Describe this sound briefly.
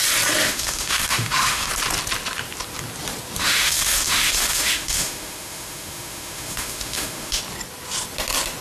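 Irregular rustling and crinkling in short bursts as hands press and pat candy sequins onto the sides of a fondant-covered cake.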